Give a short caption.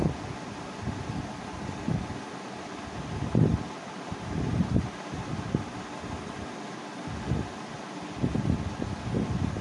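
Steady background hum and hiss, like a running fan, with irregular low rumbles and thumps scattered throughout.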